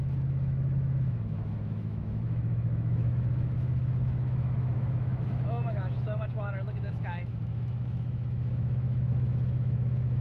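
Car driving through heavy rain on a flooded road, heard from inside the cabin: a steady low engine and road drone under a continuous wash of tyre spray and rain on the windscreen. The engine note drops a little about one and a half seconds in.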